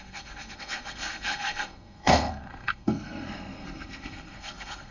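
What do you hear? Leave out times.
A large number 20 watercolour brush brushed over textured watercolour paper, wetting the sky area with water: a soft, scratchy rubbing in repeated strokes.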